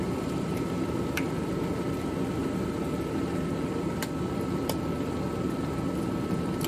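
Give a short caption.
A steady fan-like whirring hum with a faint high whine running through it, and a few faint light clicks.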